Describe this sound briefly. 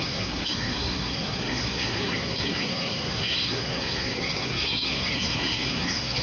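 Outdoor nature ambience: a steady high-pitched insect trill throughout, with scattered bird chirps and short whistled calls, over a faint low hum.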